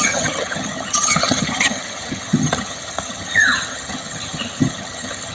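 Carrot gaja pieces deep-frying in oil in a karai on low heat: the oil sizzles and bubbles steadily around them. Two sharp clicks come in the first second or so.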